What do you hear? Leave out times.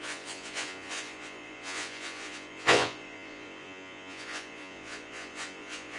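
Rapid, irregular clicking and clacking of a WuQue M 4x4 speedcube's plastic layers being turned during a timed solve.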